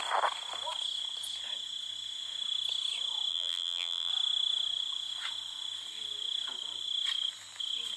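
Night insects trilling steadily at a high pitch, breaking off briefly near the end, with a few faint clicks.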